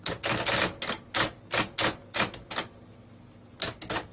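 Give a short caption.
IBM Selectric II Correcting typewriter typing with its golf-ball type element.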